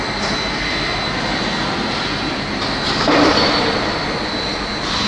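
Automated assembly-line conveyors running: a steady mechanical rolling noise with a thin high whine, and one sharp clack a little over three seconds in.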